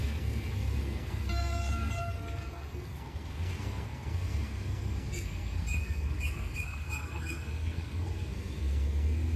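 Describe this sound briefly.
Station-platform ambience.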